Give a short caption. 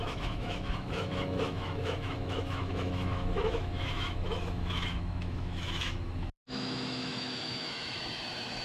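Rapid, rhythmic scraping strokes on a boat's painted hull as old antifouling paint is worked off.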